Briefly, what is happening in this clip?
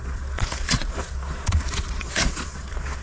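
Six sharp knocks or strikes at uneven intervals, the first one the loudest.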